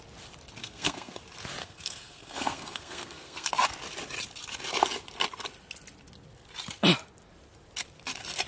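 Small short-handled shovel digging into soft soil and dry leaf litter: a series of irregular scraping, crunching strokes a second or so apart.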